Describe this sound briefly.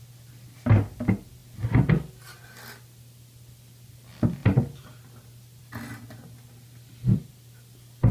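Irregular knocks and clacks of a bare aluminium 45RFE transmission valve body being handled and set against a hard tabletop.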